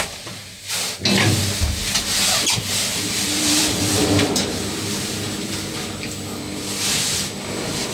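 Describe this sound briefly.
KONE traction elevator car travelling in its shaft: a steady low hum with intermittent knocks, clicks and rubbing noises from the moving car.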